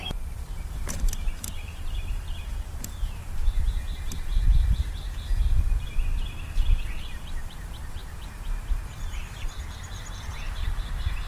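A small songbird singing in the background: a quick run of evenly repeated high notes, about four a second, lasting several seconds, over a steady low rumble of wind on the outdoor microphone. A few sharp clicks sound about half a second in.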